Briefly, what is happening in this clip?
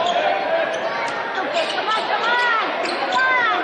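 Live college basketball play on a hardwood court.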